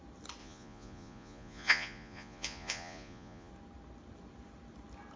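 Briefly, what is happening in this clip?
Metal spoon clinking against a small stainless steel bowl several times.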